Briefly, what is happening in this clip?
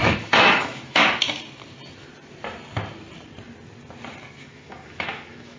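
Metallic embroidery thread being drawn through cloth held taut in an embroidery hoop, with hands brushing the fabric.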